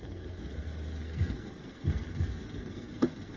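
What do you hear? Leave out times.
Subaru BRZ hood being handled for closing.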